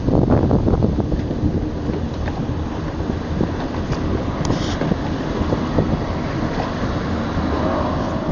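Wind buffeting the microphone over the steady drone of RIB boat engines and water rushing by at speed, with a faint engine note rising near the end.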